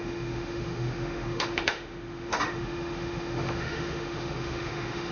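Thick tomato-and-spice masala frying in a pan, a ladle knocking against the pan three or four times about one and a half to two and a half seconds in, over a steady mechanical hum.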